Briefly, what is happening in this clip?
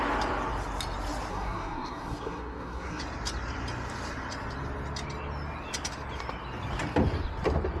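Hand digging with shovels in a trench.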